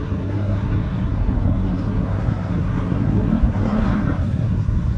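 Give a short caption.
Street ambience dominated by road traffic, a steady low rumble.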